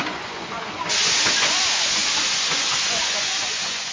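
Miniature steam locomotive blowing off steam: a loud, steady hiss that starts suddenly about a second in and holds.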